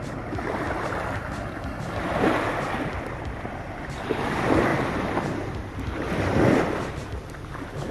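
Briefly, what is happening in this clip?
Small waves washing up on a sandy beach, with wind buffeting the microphone.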